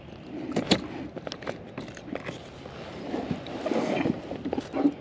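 Scattered clicks, taps and rustling of a porgy being unhooked and handled in a kayak.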